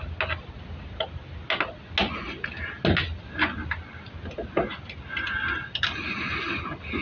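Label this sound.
hand tools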